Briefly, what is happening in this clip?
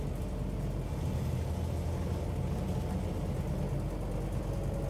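Scania OmniCity bus's Scania DC09 9-litre five-cylinder diesel engine, heard from inside the passenger saloon, running under load.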